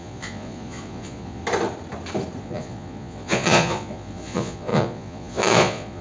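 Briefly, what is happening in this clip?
Irregular clicks, knocks and rattles of metal and plastic as a split air conditioner's indoor unit is dismantled and its finned evaporator coil is worked loose and lifted from the housing.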